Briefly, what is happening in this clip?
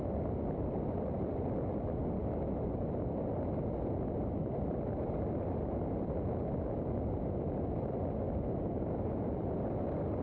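Steady rushing wind and road noise over a vehicle-mounted camera's microphone while riding along a paved road, with no clear engine note.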